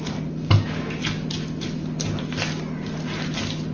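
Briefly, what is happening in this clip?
Bread dough being kneaded by hand on a work surface: soft squishing and slapping as the palms press and fold it.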